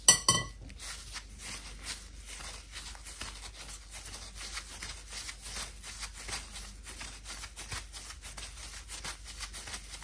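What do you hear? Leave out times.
Disposable plastic gloves crinkling and rustling as hands roll a ball of soft dough.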